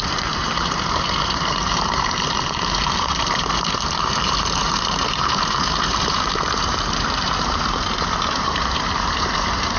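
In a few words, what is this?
spring water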